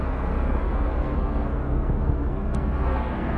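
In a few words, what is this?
diesel engine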